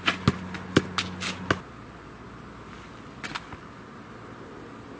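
Football being juggled: a quick series of dull knocks as the ball strikes foot and knee, about seven touches in the first two seconds, then a couple of faint taps a little later while the ball rests on the back of the neck.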